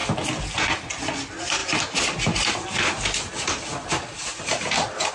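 Footsteps with light rustling and scattered clicks and knocks as a person walks away across a room, fading out near the end.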